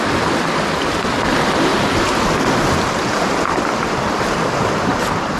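River water rushing steadily, with a few faint clicks scattered through it.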